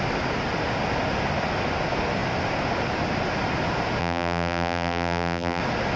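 E7 series Shinkansen standing at the platform after arrival, its onboard equipment running as a steady, even rush of noise.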